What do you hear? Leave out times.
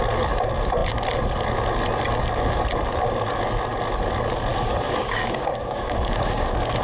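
A cyclocross bike ridden hard over rough ground.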